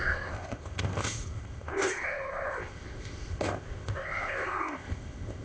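A domestic cat meowing three times, each meow rising then falling in pitch, about two seconds apart.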